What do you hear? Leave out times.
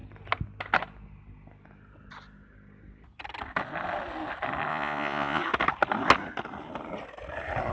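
Skateboard on grooved concrete.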